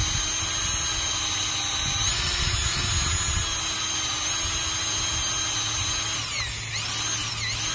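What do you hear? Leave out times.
Cordless drill spinning a wire wheel brush against the rusty flywheel of a 5 HP Briggs & Stratton engine, scrubbing the rust off.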